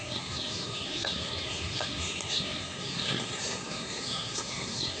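A kitchen knife cutting through the baked crust of a pide on a porcelain plate, giving a few sharp crunching clicks, the loudest about a second in. Birds chirp throughout.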